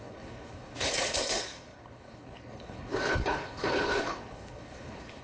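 Metal tongs clinking against an aluminium stockpot. There is a quick run of sharp clinks about half a second in, then two more clattering bursts with some metallic ringing around two and a half to four seconds in.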